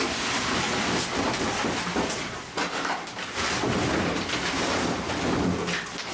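Painted wooden wall panels being pried off a boat's steel frame with a pry bar: repeated cracks and knocks as the boards split and tear loose, with scraping as the loosened panels shift.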